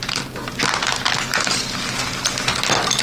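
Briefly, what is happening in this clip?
Anti-static plastic bag crinkling and rustling as it is cut open with scissors and the drone frame kit's parts are pulled out, with many small sharp clicks.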